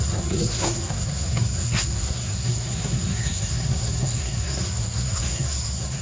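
Insects droning in two steady high-pitched tones over a low steady rumble, with a couple of faint clicks about a half and one and a half seconds in.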